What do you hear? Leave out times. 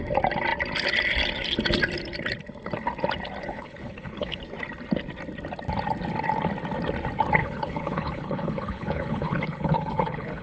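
Underwater water noise on a diver's camera: water rushing and bubbling past the housing during the ascent.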